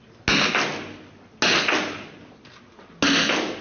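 Three .22-calibre smallbore target rifle shots fired by different shooters on the line, a second or so apart. Each is a sharp crack that rings on in the hall's echo.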